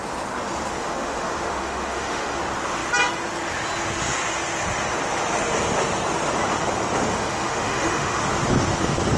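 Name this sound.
traffic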